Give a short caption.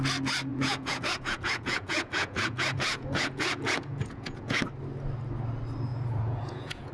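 Ryobi 18V cordless drill driving a screw into an antenna mount base, the motor running with a steady hum.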